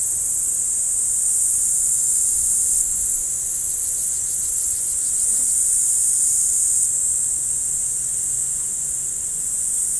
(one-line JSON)
{"title": "Chindrieux, France - prairie zen", "date": "2022-07-10 18:00:00", "description": "Au bord de la route du col du Sapenay une prairie sèche très diversifiée entourée de forêt, combinaisons rythmiques favorables à l'apaisement . Passage d'une voiture en descente et d'un scooter en montée.", "latitude": "45.83", "longitude": "5.87", "altitude": "846", "timezone": "Europe/Paris"}